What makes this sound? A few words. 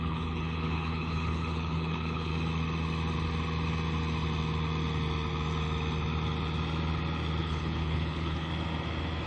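tractor engine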